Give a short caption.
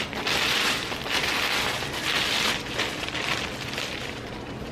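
Clear plastic packaging bag crinkling and rustling as it is handled and pulled open, in uneven bursts.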